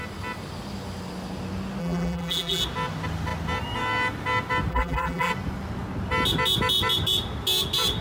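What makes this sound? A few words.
car horn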